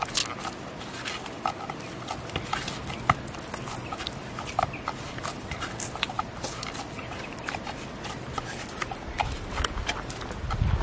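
Hands kneading and pressing a ball of oiled dal dhokli dough in a bowl: faint, scattered small squelches and clicks, with a short low rumble near the end.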